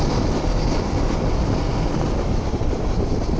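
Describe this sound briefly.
Steady wind rush and low rumble of a KTM Duke 390 motorcycle being ridden along a road, picked up by a camera on the moving bike.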